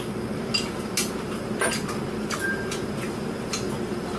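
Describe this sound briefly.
Scattered light clicks of chopsticks and a metal ladle against bowls and the hot-pot.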